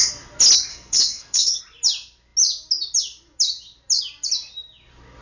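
Domestic canary singing a run of about a dozen loud, high notes, each sliding down in pitch, at roughly two to three a second; the run stops near the end.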